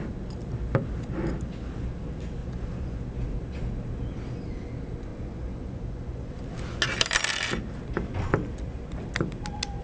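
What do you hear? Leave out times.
Small clicks and clinks of hands working small metal hardware against clear acrylic printer parts.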